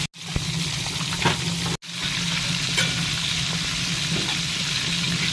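Milkfish and milkfish intestines frying in hot oil in a wok: a steady sizzle, with a couple of sharp clicks about a second and a half and two and a half seconds in. The sound cuts out twice for an instant early on.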